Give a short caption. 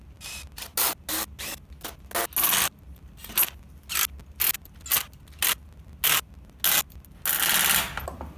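Cordless drill boring holes into a wooden block, run in short trigger bursts that wind down in pitch.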